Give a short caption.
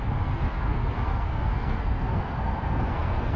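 Steady wind rush and road noise from riding a Fly RZ electric motorcycle at speed, heaviest in a low rumble, with no engine sound behind it.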